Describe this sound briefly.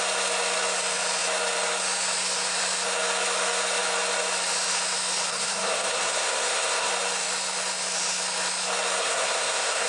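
Belt grinder running, with an N690 steel knife blade being hollow-ground against its contact wheel.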